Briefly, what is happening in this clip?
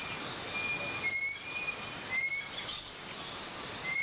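A mixed chorus of birds chirping and calling over a background hiss.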